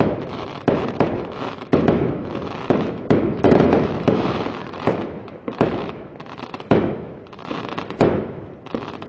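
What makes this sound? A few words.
fireworks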